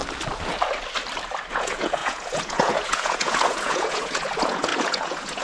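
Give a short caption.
Hikers' footsteps splashing and sloshing through a shallow river over the steady rush of flowing water, with brief voices.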